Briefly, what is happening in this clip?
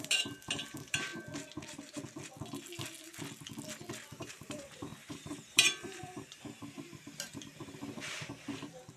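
Clinks and scrapes of a roti being handled and turned on a black iron griddle (tawa).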